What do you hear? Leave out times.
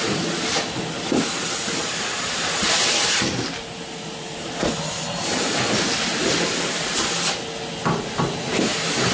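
Numatic Henry vacuum cleaner running, its hose and metal wand sucking up sawdust from a laminate floor.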